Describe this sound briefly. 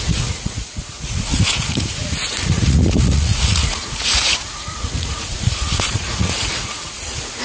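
Footsteps swishing through tall grass and brushing vegetation while walking, heard as many short rustles.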